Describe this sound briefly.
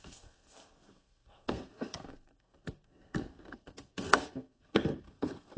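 Cardboard mini-helmet box and the clear plastic display case inside it being handled: irregular rustling, scraping and small knocks throughout.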